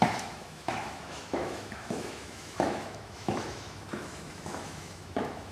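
Footsteps indoors: a person walking at an even pace, about nine steps at roughly one and a half a second, each a sharp knock.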